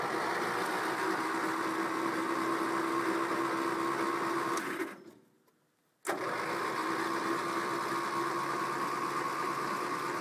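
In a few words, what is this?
tractor engine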